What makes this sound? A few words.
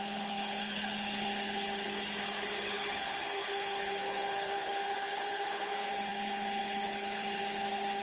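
CNC router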